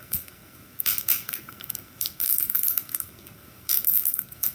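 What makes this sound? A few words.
plastic wrapping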